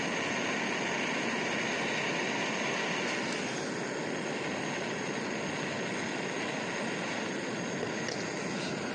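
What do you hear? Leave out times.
Handheld butane gas torch burning steadily with a rushing hiss, its flame played on the side of an aluminium camping kettle to heat the water, which is just starting to boil.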